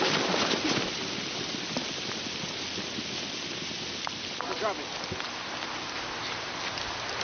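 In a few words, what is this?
footsteps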